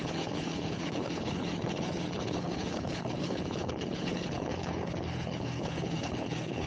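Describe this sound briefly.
Motorcycle engine running steadily under way, with wind noise on the microphone.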